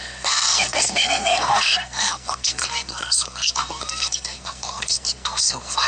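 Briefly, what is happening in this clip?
Two women talking to each other in whispers, their voices close and breathy.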